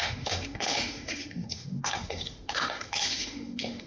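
Raw mutton pieces being mixed by hand in a plastic bowl to work in vinegar, ginger-garlic paste and spices: an uneven run of short wet smacks, about three a second.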